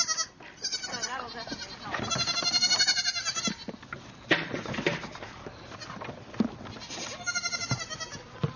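Baby goats bleating: several long, high, wavering calls, the loudest right at the start, around the middle and near the end. Between the calls come sharp short knocks of small hooves on wooden boards.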